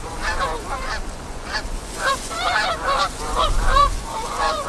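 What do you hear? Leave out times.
Canada geese honking, many calls overlapping from flocks in flight, with wind rumbling on the microphone in places.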